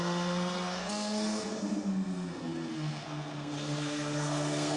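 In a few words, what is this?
race car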